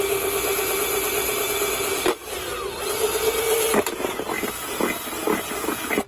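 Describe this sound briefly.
Cordless drill drilling a hole through a thin metal sheet.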